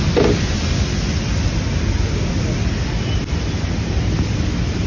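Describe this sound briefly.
Prawn masala sizzling on a large flat griddle: a steady frying hiss over a low rumble.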